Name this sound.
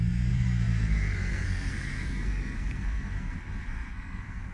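motorcycle engine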